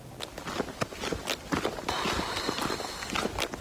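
A hiker's footsteps, faint and irregular, with rustling of clothing and backpack straps as he walks with a phone in hand; they start after a brief near-silent moment at the beginning.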